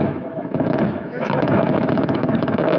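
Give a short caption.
A fireworks display: rapid cracks and bangs of bursting shells.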